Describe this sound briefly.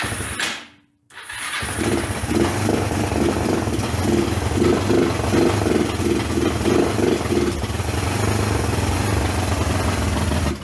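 Kawasaki four-wheeler's four-stroke engine running on its own just after its first start following a home-built top-end rebuild.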